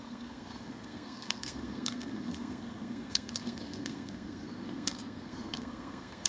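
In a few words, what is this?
clicks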